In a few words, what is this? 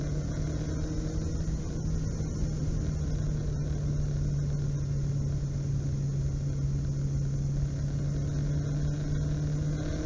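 motorcycle engine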